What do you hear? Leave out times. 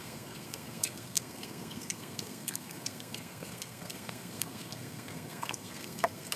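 Raccoon handling and crunching ice cubes in a shallow bath of water.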